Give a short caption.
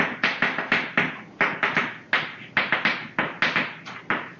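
Chalk writing on a blackboard.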